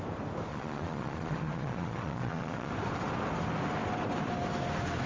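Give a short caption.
Jeep Gladiator truck driving on a dirt track: steady engine hum with tyre and road noise, growing gradually louder.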